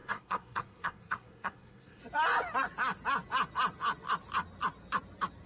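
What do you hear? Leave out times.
A man laughing hard.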